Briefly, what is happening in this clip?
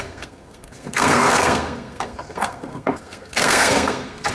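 Cordless impact driver with a 10 mm socket spinning out hood latch mounting bolts in three short rattling bursts, one per bolt.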